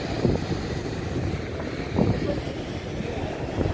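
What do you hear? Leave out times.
Steady low rumble of wind on the microphone mixed with the wash of surf breaking on the beach.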